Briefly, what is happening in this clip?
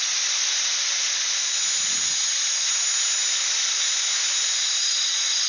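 Ozito angle grinder with a diamond blade cutting into a clay brick, running steadily with a high whine.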